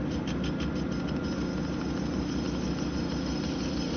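Manual metal lathe running with a steady hum as a turning tool starts cutting a spinning steel bicycle head tube. A quick run of sharp clicks in the first second or so gives way to a steady high hiss of cutting from about one and a half seconds in.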